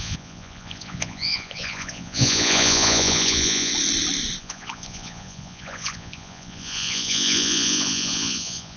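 Mute swan hissing: two long breathy hisses, about two and a half and about seven seconds in, the swan's warning with its cygnets close by. A few thin, rising-and-falling peeps from the cygnets come just before the first hiss.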